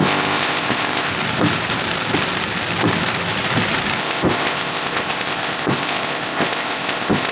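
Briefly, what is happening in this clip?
Heavy rain drumming on a car's windshield and roof, heard from inside the cabin, over a low engine hum.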